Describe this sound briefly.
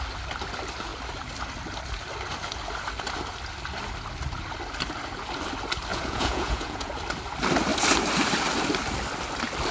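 Water lapping and splashing against a small boat or fishing raft, with scattered small knocks.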